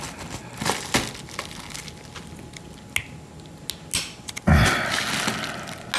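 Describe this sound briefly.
Handling of a lock and tools on a bench.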